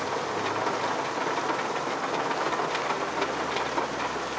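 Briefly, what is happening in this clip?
Extec S-5 mobile screening plant running as it sieves soil: a steady, dense rattling of the vibrating screen over its diesel engine's hum, with a Cat 950H wheel loader's diesel engine working in the mix.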